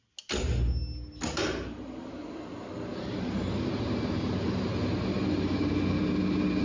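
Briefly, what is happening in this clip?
Geared traction lift machine running a trip.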